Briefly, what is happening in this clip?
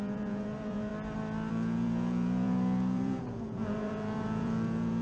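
Honda Civic EG's B18C Type R 1.8-litre four-cylinder VTEC engine, heard from inside the cabin while driven hard.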